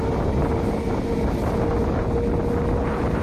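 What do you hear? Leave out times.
Electric multiple-unit local train running, heard from an open doorway: steady loud rushing of wind and wheels on rail, with a motor whine that rises slowly in pitch as the train gathers speed.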